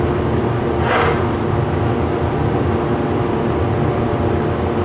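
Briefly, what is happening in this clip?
Steady mechanical hum of a fan running in a workshop.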